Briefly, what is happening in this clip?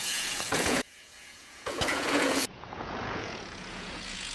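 Mountain bike ridden hard on a dirt trail: tyres rolling and crunching over dirt, the freewheel hub ticking, and the chain and frame clattering.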